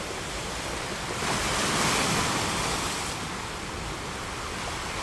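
Steady rushing wash of sea water noise, like waves, swelling briefly about one and a half seconds in.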